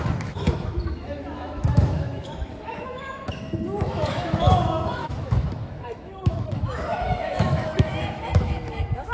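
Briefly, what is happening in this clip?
Volleyball being struck again and again in a rally, with sharp thuds of the ball on hands and the sprung wooden floor, amid players calling out to each other in a large gym hall.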